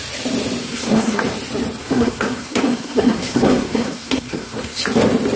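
Steel spoon stirring and scraping a thick mash of roasted eggplant, tomato masala and peas in a kadhai, clinking against the pan about once or twice a second, over the steady sizzle of the frying masala. A sharp clink comes right at the start.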